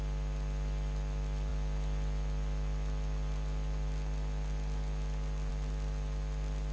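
Steady electrical mains hum: a low drone with a row of fainter hum tones above it, holding unchanged throughout.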